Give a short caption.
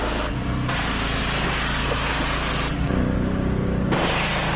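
Pressure washer running steadily, its high-pressure spray hissing against a vinyl fence panel over a low engine hum.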